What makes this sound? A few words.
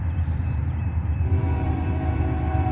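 train horn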